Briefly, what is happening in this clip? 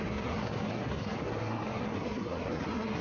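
North American SNJ-5 (Navy T-6 Texan) trainer's Pratt & Whitney R-1340 nine-cylinder radial engine and propeller running at taxi power.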